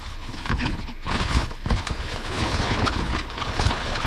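Plastic bags and cardboard boxes rustling and crinkling as they are rummaged through by a gloved hand, with a few dull thumps about halfway through.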